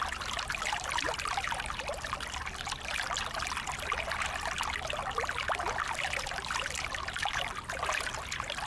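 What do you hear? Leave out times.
Small mountain stream running down a short cascade over rocks into a pool: a steady, unbroken splashing and trickling of water.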